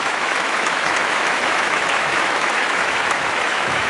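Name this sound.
applause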